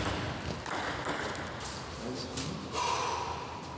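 Table tennis ball ticking a couple of times as a rally ends, then a short, steady high squeak about three seconds in.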